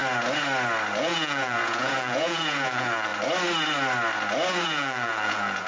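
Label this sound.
engine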